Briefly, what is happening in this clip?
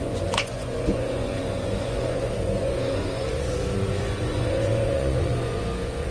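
A vehicle engine running steadily, its pitch rising and falling slightly as it revs.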